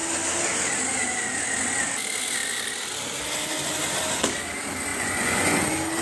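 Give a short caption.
Small DC BO gear motor of a cardboard toy truck running with a steady whir, driving its plastic wheels on a tiled floor. A few sharp clicks come as the toy is handled.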